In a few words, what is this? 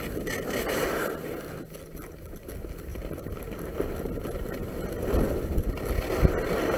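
skis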